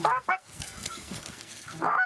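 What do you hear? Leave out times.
Canada goose honking: loud short honks in clusters.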